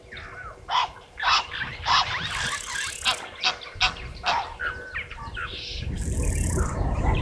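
Short, sharp animal calls repeated irregularly, mixed with a few bursts of high hiss. Low rumbling noise rises about two-thirds of the way in.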